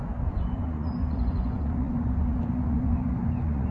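A few faint, short, high bird chirps, about half a second and a second in and again more weakly near the end, over a steady low rumble.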